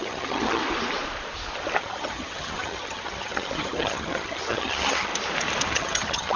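Small lake waves lapping and splashing at the water's edge: a steady wash with light splashy ticks that grow busier near the end.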